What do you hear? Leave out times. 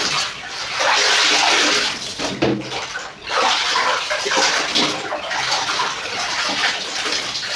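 Clothes being washed by hand in a large tub of water, lifted out and plunged back again and again, with splashing and water pouring off the wet cloth.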